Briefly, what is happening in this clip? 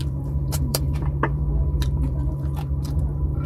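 Close-miked chewing and biting of fried tilapia, with scattered sharp crunches and mouth clicks, over a steady low hum.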